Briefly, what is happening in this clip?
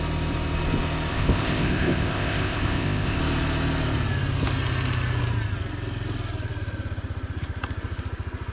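Small motorcycle engine running under way, a steady low drone.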